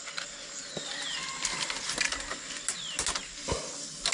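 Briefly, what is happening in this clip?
Splashing and handling noises as a fish trap is pulled up and checked in shallow water.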